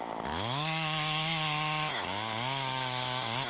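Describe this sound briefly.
Two-stroke chainsaw running, revved up and down repeatedly.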